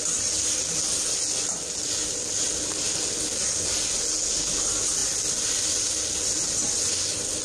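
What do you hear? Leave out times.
Onion-tomato masala sizzling in oil in an iron kadai, with a steel spatula repeatedly scraping and stirring it against the pan.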